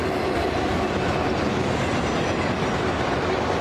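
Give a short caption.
Loud, steady sound of freight cars rolling past, steel wheels clattering on the rails, with a faint steady wheel squeal on the curve.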